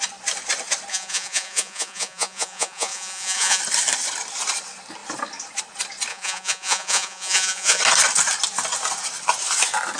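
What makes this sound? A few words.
sponge dauber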